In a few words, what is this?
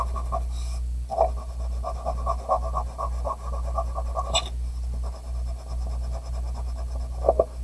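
crayon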